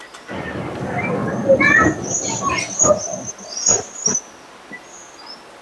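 Sheets of paper being handled and turned over close to a table microphone: rustling and crackling for about four seconds, with a few sharp crinkles and clicks, then dying away.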